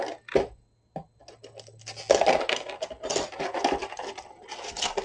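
Cellophane shrink wrap crinkling on a cardboard model kit box as it is handled. A couple of light taps come in the first second or so, and steady crackling runs from about two seconds in.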